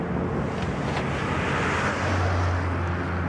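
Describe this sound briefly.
Road traffic.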